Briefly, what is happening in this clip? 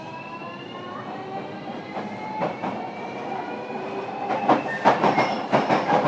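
Running sound of a JR Kyushu 305 series electric train, heard from inside a motor car as it accelerates from low speed.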